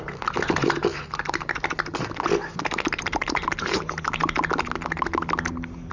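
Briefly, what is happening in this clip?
Specially created comic goose gobbling effect.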